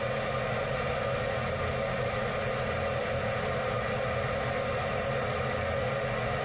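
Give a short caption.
Blower fan of a 3 kW electric heater running steadily, a constant whirring rush of air with a hum through it. The heater is on and blowing hot air.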